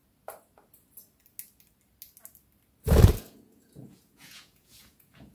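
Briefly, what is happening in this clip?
Two loud dull thumps.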